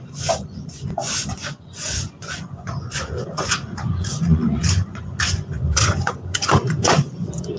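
Fibre broom sweeping a concrete floor: a run of short scratchy strokes, about one or two a second, with two sharper, louder strokes near the end.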